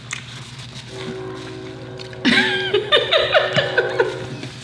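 A person's voice: a long held hum, then a run of short laughing sounds from about two and a half seconds in.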